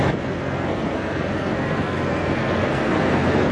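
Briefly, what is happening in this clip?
Heavy diesel truck engine idling: a steady, loud low rumble with a constant engine tone.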